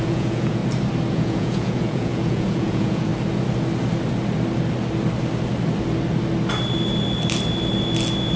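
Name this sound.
electrocautery unit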